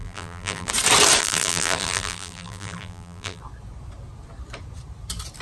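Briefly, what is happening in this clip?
Small candy decorations being handled.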